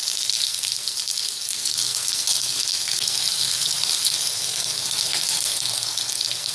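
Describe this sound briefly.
Marinated chicken pieces frying in oil in a non-stick kadai: a steady, crackling sizzle.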